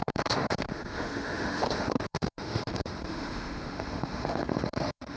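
Johnson 90 hp V4 outboard running under way, pushing a small boat through choppy water, with wind buffeting the microphone. A few sharp knocks come through, the loudest about two seconds in, and the sound cuts out briefly a few times.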